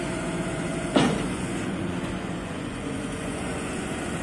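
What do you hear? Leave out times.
JCB 540-170 telehandler's diesel engine running steadily while the hydraulic boom is raised and extended.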